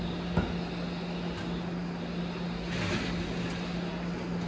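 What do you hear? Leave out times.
A few sharp knocks and clunks of workshop handling over a steady low hum.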